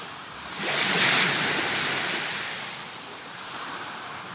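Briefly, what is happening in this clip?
Sea waves breaking.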